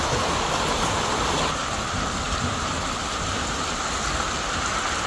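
Steady rain falling on wet ground and foliage.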